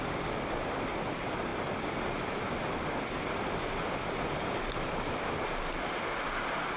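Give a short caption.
Steady rush of wind on the microphone mixed with the rolling noise of a Hot Wheels XL pedal go-kart's plastic wheels on asphalt during a fast downhill coast, with a few faint clicks.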